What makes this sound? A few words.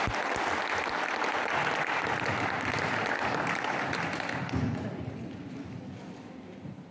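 applause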